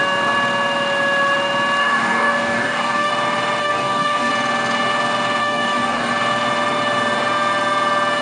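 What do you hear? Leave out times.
Small electric motor of a modified Miele W1 toy washing machine turning its water-filled drum: a steady whine, its pitch shifting slightly now and then.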